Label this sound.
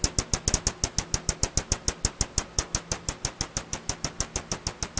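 bat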